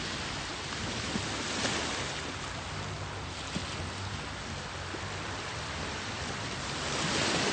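Ocean surf washing onto the shore: a steady hiss of water that swells with a wave about two seconds in and again near the end.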